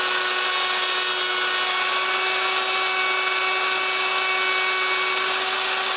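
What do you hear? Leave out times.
Electric plunge router running steadily with a high whine as it routs a square wooden strip.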